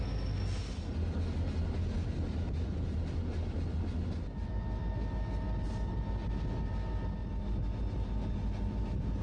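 Train running on the rails: a loud, steady rumble of wheels and cars. About halfway through, a thin, steady high whine joins it. The sound cuts off abruptly just before the end.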